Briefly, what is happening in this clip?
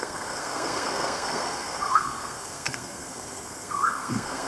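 Small waves lapping on a sandy beach.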